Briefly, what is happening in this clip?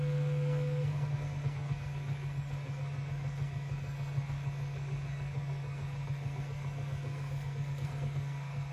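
Atomstack A5 Pro laser engraver running a fill engraving: a steady hum from its stepper motors and fan, with a rapid, even pulsing as the head sweeps back and forth in short strokes.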